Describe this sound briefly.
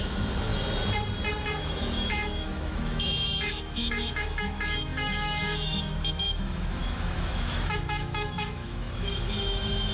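A procession of tractors driving slowly past close by, their diesel engines running, with horns tooting one after another throughout.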